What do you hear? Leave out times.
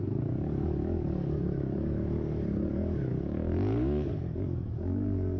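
A 450cc single-cylinder four-stroke race quad's engine, heard from the rider's seat as it is ridden hard over a dirt trail, its revs rising and falling as the throttle is worked.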